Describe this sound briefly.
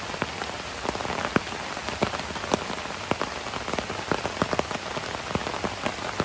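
Heavy rain falling steadily, with many sharp drop hits close by.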